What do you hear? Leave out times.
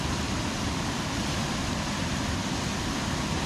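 River water pouring steadily over a low concrete weir, a constant rushing roar.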